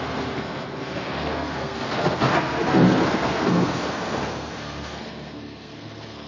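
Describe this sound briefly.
Film soundtrack.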